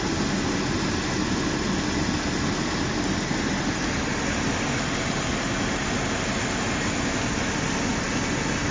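A car's dashboard air-conditioning blower running, heard inside the cabin as a steady rush of air over the car's low running noise.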